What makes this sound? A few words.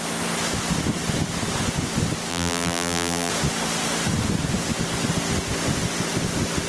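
boat motor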